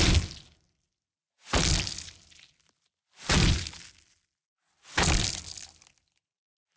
Magic Impact Body Hit
Body, Crash, Impact, Hit, Stab, Magic, Boom